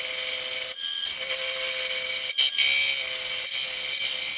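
Steel gouge cutting into the inside of a large, very hard, kiln-dried pecan bowl spinning on a wood lathe: a steady hissing cut that lifts off briefly about a second in, with short breaks later.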